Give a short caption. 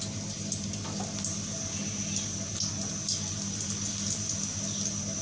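Spring rolls deep-frying in hot oil with a steady sizzle.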